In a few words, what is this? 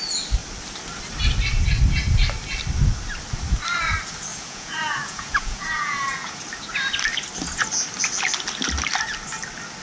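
bathing birds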